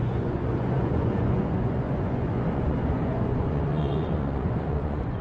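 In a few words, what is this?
traffic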